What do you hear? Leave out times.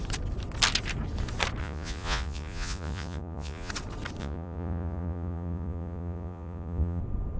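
Sheet of letter paper crackling in a run of sharp rustles as it is handled, over a steady low rumble.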